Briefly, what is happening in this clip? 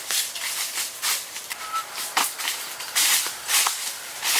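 Footsteps crunching and rustling through dry leaf litter, a quick uneven run of steps.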